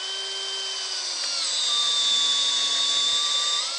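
Bosch 18 V cordless drill running on low speed, boring a 14 mm hole in hard walnut with an aggressive wood bit. A steady motor whine whose pitch drops slightly about halfway through, then stops just before the end.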